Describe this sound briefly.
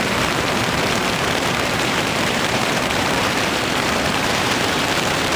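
Loud, steady rush of airflow over the onboard camera's microphone on a flying Easy Glider Pro RC motor glider, with a faint steady hum underneath.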